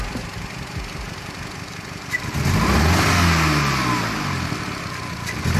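Skoda Octavia's 1.8 TSI turbocharged four-cylinder engine idling, then blipped twice, about three seconds in and again near the end, the revs climbing quickly and falling back each time. The engine is misfiring, on cylinders 2 and 3, even with freshly fitted coils.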